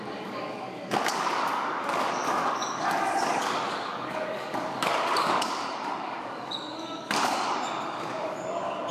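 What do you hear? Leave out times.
Racquetball rally.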